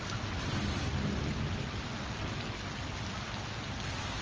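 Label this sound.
rain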